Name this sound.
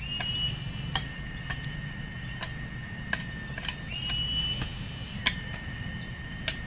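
bamboo poles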